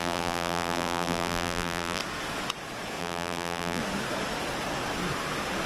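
Steady, loud rushing noise with no distinct events, broken by a short click a little under two and a half seconds in.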